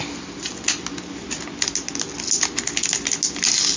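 Clear plastic protective wrap on a laptop crinkling and crackling as it is peeled off by hand, quiet at first, then from about two seconds in a quick run of sharp crackles.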